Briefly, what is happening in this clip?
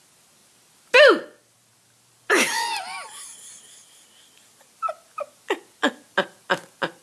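A person's wordless vocal noises and giggling.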